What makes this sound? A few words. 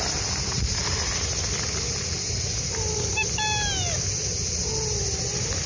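kitten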